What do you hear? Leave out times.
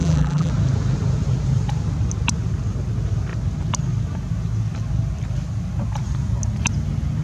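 Road traffic.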